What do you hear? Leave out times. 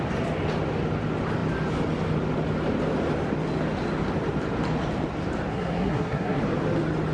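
Loud, steady rumble of wheeled suitcases rolling over a hard terminal floor, with faint clicks and a low steady hum underneath.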